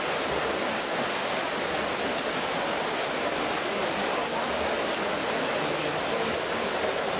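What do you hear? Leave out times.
Steady wash of water splashing from swimmers racing in an indoor pool, blended with the echoing din of the pool hall.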